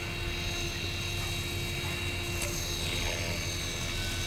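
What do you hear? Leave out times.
Align T-Rex 450 Pro electric RC helicopter in flight.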